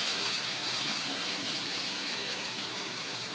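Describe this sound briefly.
Hornby OO-gauge A4 Mallard model locomotive and its coaches running on the track.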